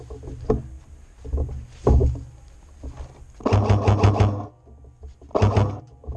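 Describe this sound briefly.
Rustling and low rumbling of a player moving through long grass.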